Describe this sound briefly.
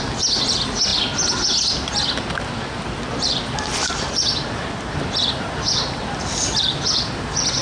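Small birds chirping in quick series of short high chirps, with brief pauses between the series.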